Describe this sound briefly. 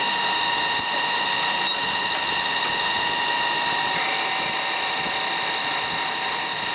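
MSI ChamferMate chamfering machine running.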